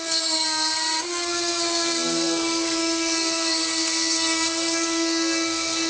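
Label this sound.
oscillating multi-tool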